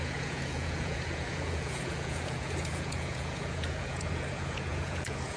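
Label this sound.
creek water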